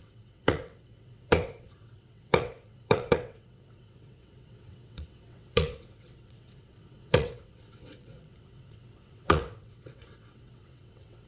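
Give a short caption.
Large kitchen knife chopping raw meat on a thick round wooden chopping board.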